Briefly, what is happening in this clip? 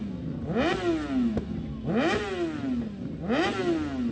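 Motorcycle engine revved over and over.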